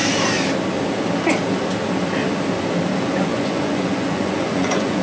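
Steady whirring hum of a running machine, like a fan, with a single sharp click about one and a half seconds in.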